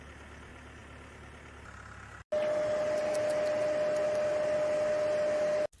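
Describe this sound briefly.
Tractor-drawn airblast orchard sprayer at work.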